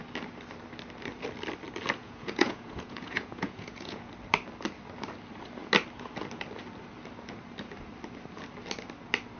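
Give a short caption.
Clear plastic packaging being handled and pried at by hand, crinkling with irregular sharp clicks and crackles; the tight-fitting box does not open easily.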